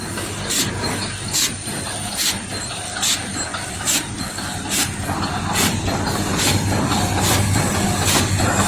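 Detergent-powder sachet packing machine running: a steady motor hum under a sharp, hissy stroke repeating evenly, a little more than once a second, with each packing cycle.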